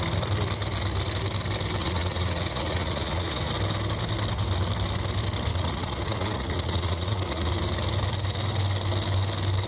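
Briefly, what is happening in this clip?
Supercharged nitromethane funny car V8 idling steadily with a deep, even hum.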